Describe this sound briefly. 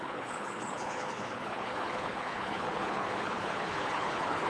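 Distant road traffic.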